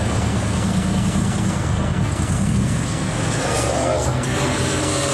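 Sports-car engine in a Shelby Daytona Coupe replica, running at low revs with a deep, steady note as the car creeps past in slow traffic, with other car engines close by.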